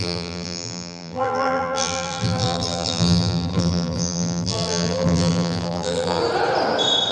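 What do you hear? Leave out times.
Basketball game in a gym: the ball bouncing on the wooden court amid players' and coaches' shouts, echoing in the hall.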